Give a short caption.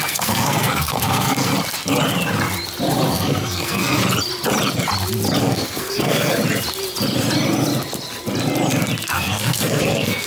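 Dogs growling in play while tugging on a rope toy, in short growls repeated over and over.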